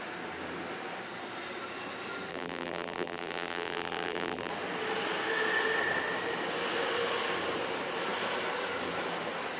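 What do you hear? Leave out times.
JR East E257 series electric train running through the station.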